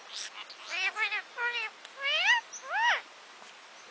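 Indian ringneck (rose-ringed) parakeets talking: a run of about five short, high-pitched, speech-like phrases whose pitch rises and falls, ending a little before the last half-second.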